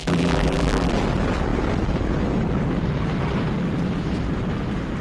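A large explosion goes off suddenly just after the start, followed by a long, slowly fading rumble as debris is thrown: a nitroglycerin charge blowing apart a tree.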